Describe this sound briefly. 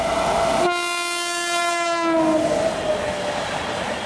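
WAP-7 electric locomotive sounding its horn in two blasts.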